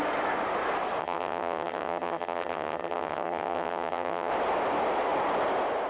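W-set electric suburban train running past with a loud, steady rumble and rattle of wheels on track, the tail of its horn dying away right at the start. The sound fades out shortly before the end.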